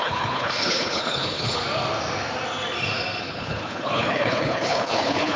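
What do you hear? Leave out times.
A basketball bouncing on a hardwood gym floor during a pickup game, with players' indistinct voices in the echoing hall.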